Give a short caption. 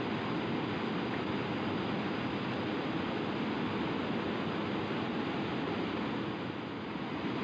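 Steady rushing of a fast-flowing river current over rocks, an even wash of water noise without breaks.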